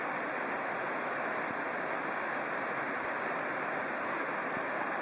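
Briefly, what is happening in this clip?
Three-tiered waterfall pouring over rock into a pool: a steady, unbroken rush of falling water.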